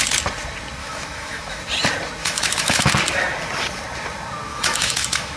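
Paintball markers firing in rapid strings of shots, about eight to ten shots a second: one string at the start, a longer one around two and a half seconds in, and a short one about four and a half seconds in, with a single louder crack just after.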